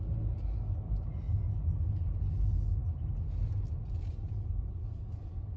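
Car moving slowly, heard from inside the cabin: a steady low rumble of engine and tyre noise.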